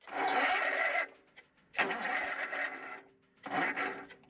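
Electric starter cranking a Lister LT1 single-cylinder diesel in repeated attempts to start it. There are three short bursts of about a second each, each cut off sharply, and a fourth begins near the end.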